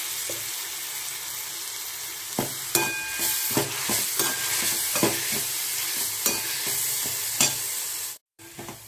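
Soaked moong dal sizzling in hot oil in a wok-shaped metal pan, with a perforated steel spatula scraping and knocking against the pan as it is stirred, from about two seconds in. The sound cuts out briefly near the end, and the sizzle after it is quieter.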